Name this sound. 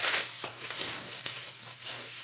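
bubble wrap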